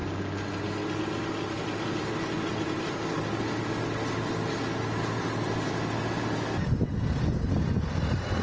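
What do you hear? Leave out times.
Farm tractor engines working under load while pulling manure spreaders, in several clips joined with sudden changes in sound.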